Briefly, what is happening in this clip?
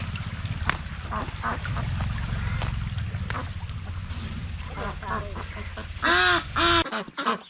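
Domestic ducks quacking, faint and scattered over a steady low rumble for most of the time.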